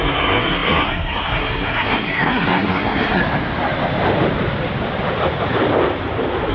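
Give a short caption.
Jet noise from an F-35B Lightning II and an EAV-8B Harrier II flying past in formation.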